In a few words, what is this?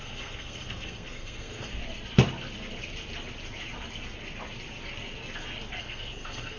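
kitchen noise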